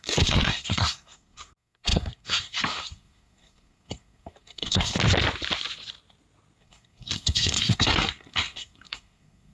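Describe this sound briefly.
Pages of a paper book being opened and turned one after another, each turn a short papery rustle.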